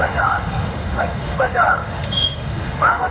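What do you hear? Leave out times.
Many motorcycle engines running together in a dense, steady rumble. Over it, people shout in short calls that come again and again.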